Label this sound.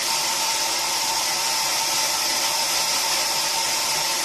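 hair dryer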